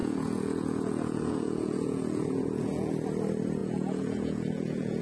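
A motorcycle engine running steadily close by, a continuous low pulsing drone without a break.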